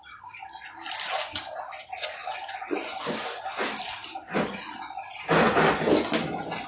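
Water splashing and sloshing in a small glass betta container as dried Indian almond (ketapang) leaves are pushed in by hand, with a louder stretch of splashing and handling about five seconds in.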